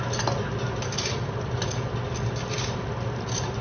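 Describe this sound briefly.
Sauce simmering in a frying pan over a steady low hum, while fried chicken wings are set into it one by one with tongs, giving scattered light clicks and taps.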